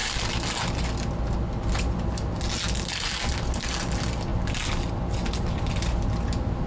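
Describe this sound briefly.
Trading cards being handled off a stack: a few short, faint rustles and flicks of card stock, spread irregularly.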